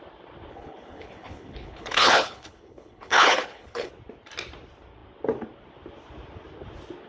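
Packing noises from a cardboard box and its foam padding being handled, with two loud, short scraping bursts about two and three seconds in, and a few softer knocks after.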